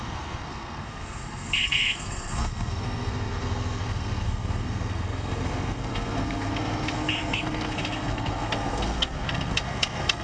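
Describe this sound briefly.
T-34-85 tank's V-2 diesel V12 engine running under way, its pitch rising and falling as the tank drives and turns.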